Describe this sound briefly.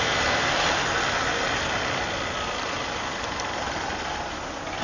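Motorcycle engine running under the rider, heard through wind and road noise as it moves through slow city traffic.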